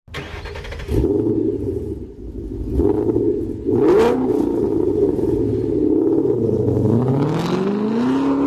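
Car engine running and revving, starting about half a second in; in the second half its pitch drops, then climbs steadily.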